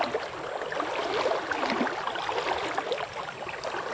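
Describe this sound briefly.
River rapids: water rushing and gurgling steadily over shallow rocks.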